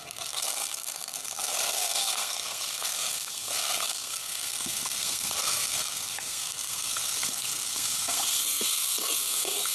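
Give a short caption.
Chopped onions sizzling in hot sunflower oil in a kadai.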